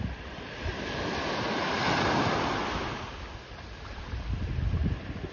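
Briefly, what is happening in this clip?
Small sea waves breaking and washing up a pebble-strewn sand beach.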